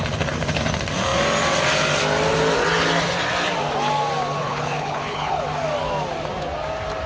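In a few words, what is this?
race car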